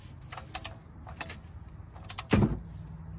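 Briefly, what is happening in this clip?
Ratcheting torque wrench clicking in short runs as a bolt is tightened, with metal clinks of the tool and two heavier knocks.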